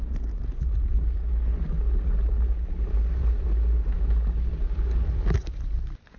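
Low, steady wind rumble on an action camera's microphone while mountain biking, with small knocks and rattles from the bike. A sharper knock comes near the end, and then the rumble cuts off suddenly.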